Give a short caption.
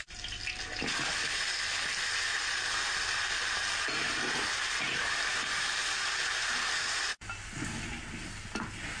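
Raw meat sizzling in hot fat in an iron wok.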